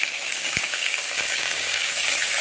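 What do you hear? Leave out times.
Shallots, green chillies and curry leaves sizzling in hot oil in an aluminium pressure cooker while a metal spoon stirs them, with a few sharp taps of the spoon against the pan. The onions are being sautéed until soft.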